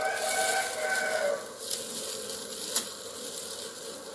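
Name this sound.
rooster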